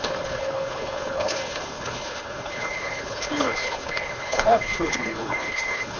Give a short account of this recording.
The Academy of Design is a private tertiary institution offering bachelor degree awards in graphic design, fashion, advertising, photo-media, and visual arts. Consequently, it's an institution in which the 'visual' is most definitely privileged. The Academy is where I lecture in visual culture studies and art history, but I am also passionate about phonography. This year, World Listening Day was an opportunity for me to pay respects to the Academy's soundscape.